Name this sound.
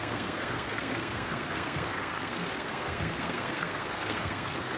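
fountain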